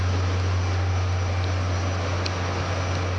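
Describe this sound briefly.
R68 subway car running along the track, heard from inside: a steady rumble and rush of wheels on rail, with scattered sharp clicks over the rail joints.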